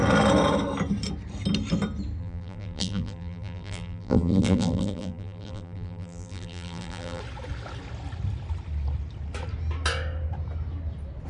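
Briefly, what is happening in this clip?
Metal cookware being handled.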